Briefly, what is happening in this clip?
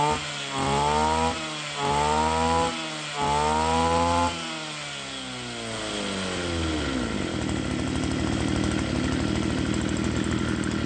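Echo Kioritz EM253 brushcutter's two-stroke engine idling.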